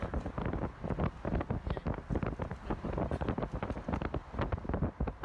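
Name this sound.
wind noise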